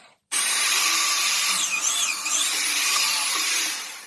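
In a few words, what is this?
electric drill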